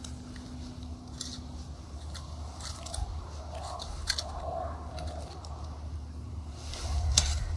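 Scattered crunches of snow and ice, with a louder run of crunching near the end as a stick is pushed down through slush into an ice-fishing hole.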